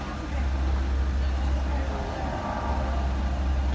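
Steady low rumble of idling road traffic, with a vehicle passing and swelling about two seconds in.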